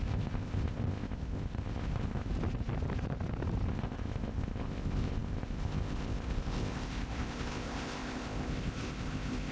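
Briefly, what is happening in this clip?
An FPV drone's motors and propellers humming steadily, mixed with heavy wind buffeting on its onboard camera's microphone.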